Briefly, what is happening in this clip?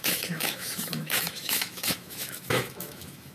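Oracle cards being shuffled and handled.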